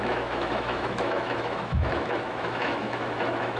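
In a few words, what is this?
rain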